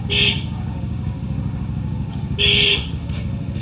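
Two short vehicle horn toots, a brief one about half a second in and a longer one near the three-second mark, over a steady low engine rumble.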